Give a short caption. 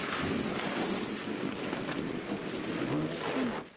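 Off-road 4x4's engine revving hard, its pitch rising and falling as the tyres churn through mud.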